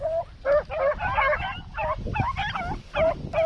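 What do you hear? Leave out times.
A pack of beagles baying on a rabbit's trail, with many short, overlapping, high yelping bawls in quick succession throughout.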